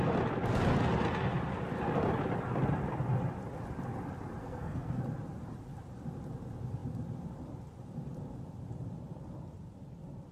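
Rolling thunder over steady rain, loudest at first and slowly fading out.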